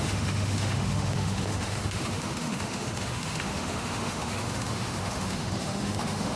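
Water running and splashing steadily, with a low steady hum beneath it and a few light knocks and scrapes as the cast-concrete fountain bowl is handled.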